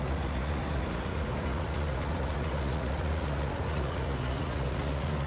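Massey Ferguson 86 combine harvester running steadily while cutting wheat: a loud, even engine hum under the noise of the working cutter and threshing gear, heard from the driver's seat.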